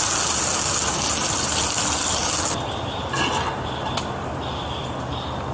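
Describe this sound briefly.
Garden hose spray nozzle jetting a stream of water with a steady hiss, rinsing out a cage's feeding area.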